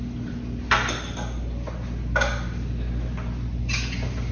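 Steady low room hum with three light clicks or taps, about a second, two and a half seconds and four seconds in.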